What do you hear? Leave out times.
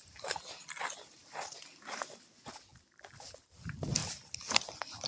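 Footsteps of a hiker walking down a rocky, gravelly mountain trail: an irregular run of crunches and scuffs. A few louder low rumbles come through.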